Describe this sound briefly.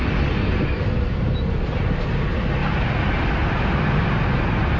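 Steady engine and road noise of a vehicle driving through town traffic, a continuous low rumble with no sharp events standing out.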